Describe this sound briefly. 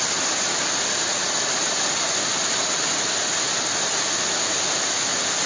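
Waterfall splashing onto rocks.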